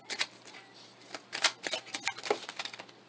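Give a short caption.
A deck of tarot cards being shuffled by hand: runs of quick clicks and taps as the cards drop and knock together.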